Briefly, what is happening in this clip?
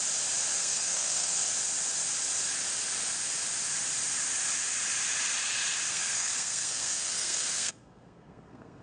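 Airbrush spraying paint.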